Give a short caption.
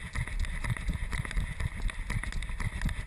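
Movement noise from a GoPro 'doggie cam' worn by a golden retriever as the dog moves: a dense run of small clicks and knocks over a low rumble.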